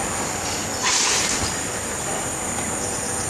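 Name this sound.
insects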